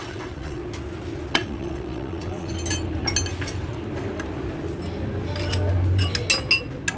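Metal hand tools clinking and knocking as a mechanic handles wrenches and a long bar at a bare diesel engine, several sharp clinks with a short ring, bunched near the end, over a steady low hum.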